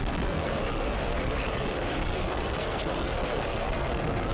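Blazing Star RC car driving on asphalt, heard from a camera on its own chassis: a loud, steady rush of motor, drivetrain and tyre noise.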